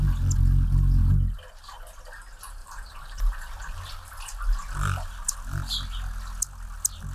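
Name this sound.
hummingbird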